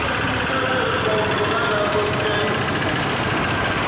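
Busy road traffic at close range: a bus engine running as the bus creeps through the junction, with other vehicles and voices mixed in.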